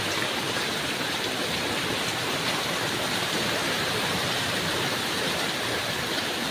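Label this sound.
rain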